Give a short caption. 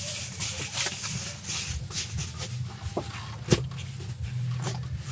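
Crinkling of a reflective foil mat and rustling of a sleeping bag being spread out on a wooden bunk.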